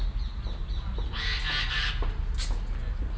Düsseldorf, Hofgarten, Jan Wellem Passage
In der Passage, das Hereinrollen eines Radkuriers mit Walkie Talkie, Verkehr und Schritte
soundmap nrw: social ambiences/ listen to the people - in & outdoor nearfield recordings